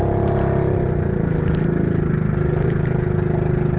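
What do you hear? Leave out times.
Engine of a motorized outrigger boat running at speed.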